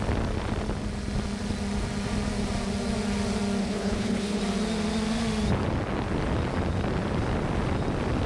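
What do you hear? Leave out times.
The motor of the small aircraft carrying the camera, running with a steady hum that shifts slightly in pitch, over wind rushing on the microphone.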